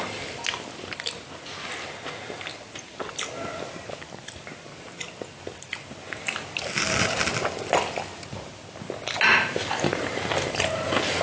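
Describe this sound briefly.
Close-miked chewing and wet mouth smacking of a person eating mutton curry and rice by hand, with crunching bites.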